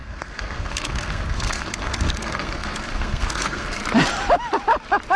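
Mountain bike rolling fast down a gravel road: a steady rough noise of tyres crunching over gravel with many small clicks and rattles. About four seconds in, the rider breaks into a quick run of laughter.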